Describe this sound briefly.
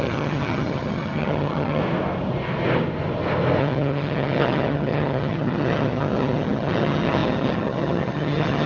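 Boeing 737-800's CFM56-7B jet engines at take-off power as the airliner climbs out, a loud steady roar.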